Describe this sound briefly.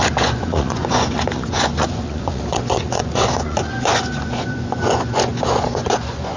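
Irregular short scrapes, crunches and clicks of hands-on work, over a low steady hum.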